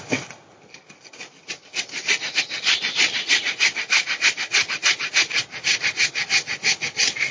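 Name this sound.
hand saw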